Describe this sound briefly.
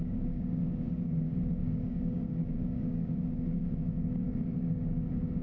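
A heavy engine running steadily: a loud, unchanging deep drone with a steady higher hum above it.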